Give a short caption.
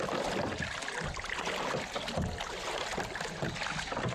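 Kayak paddling: the double-bladed paddle dips and splashes into the water at irregular intervals, over a steady wash of water moving along the hull.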